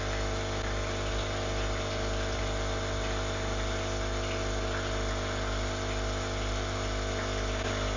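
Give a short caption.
La Spaziale Mini Vivaldi II espresso machine's vibratory pump running steadily, with hot water hissing out of the brew group during a brew.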